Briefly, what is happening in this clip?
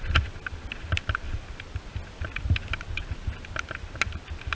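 A small non-motorized boat being paddled on a lake.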